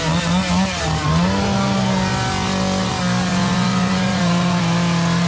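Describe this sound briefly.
Two-stroke chainsaw engine revving.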